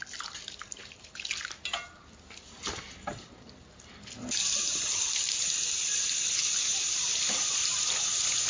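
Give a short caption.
A few light drips and splashes.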